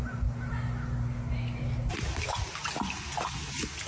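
Black jaguar lapping water from a tank: a quick, irregular run of wet clicks and splashes that starts about halfway through, after a steady low hum cuts off.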